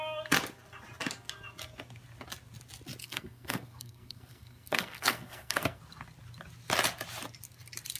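Pembroke Welsh Corgi tearing and crinkling the wrapping paper on a present, in short bursts of ripping every second or two. A voice is heard briefly at the very start.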